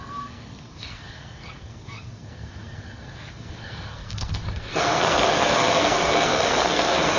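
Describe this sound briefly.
Portable butane camp stove burner hissing steadily under a pot of water being heated.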